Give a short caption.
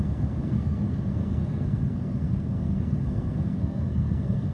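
Steady low roar of an airliner in flight, engine and airflow noise heard inside the passenger cabin.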